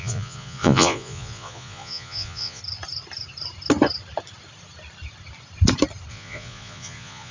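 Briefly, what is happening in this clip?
Fish and prawns dropped one by one into a plastic tub as a catch is sorted by hand, each landing with a sharp knock, about seven in all. Insects chirp in short pulsed trills throughout, over a steady high whine.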